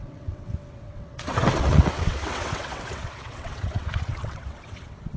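A person plunging into a swimming pool: a sudden splash about a second in, then churning water that dies away over the next few seconds.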